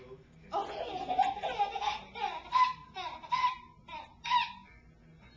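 Laughter: a run of high-pitched bursts of laughing that starts about half a second in and lasts about four seconds.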